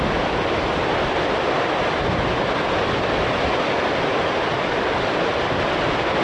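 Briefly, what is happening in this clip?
Floodwater pouring through an open dam spillway and churning in the river below: a steady rushing roar.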